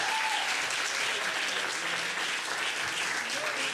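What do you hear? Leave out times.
Audience applauding, gradually dying down, with a few faint voices over the clapping.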